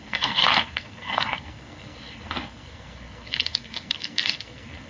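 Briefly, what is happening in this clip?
Plastic fineliner pens being slid out of a cardboard box and handled, rustling and clicking against one another.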